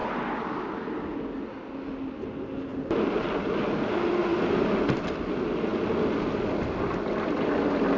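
Steady rushing noise of riding a bike along a road, from wind on the microphone and traffic. It gets suddenly louder about three seconds in.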